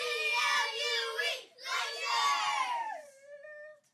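A group of young boys shouting a team cheer in unison: two long, drawn-out shouts, the second sliding down in pitch and trailing off near the end.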